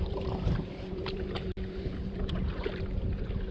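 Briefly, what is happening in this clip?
Wind on the microphone and water splashing and lapping around a bass boat on choppy water, with small knocks and clicks, over a steady low hum.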